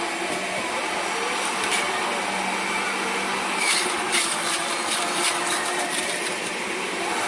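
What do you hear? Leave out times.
Electric centrifugal juicer running steadily, its motor whirring while napa cabbage leaves are pushed down the feed chute onto the spinning grater disc. Irregular clusters of crackles and clicks come through several times as the vegetables are shredded.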